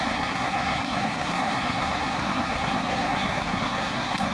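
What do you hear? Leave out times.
Cat 349E excavator's C13 inline-six diesel engine running steadily.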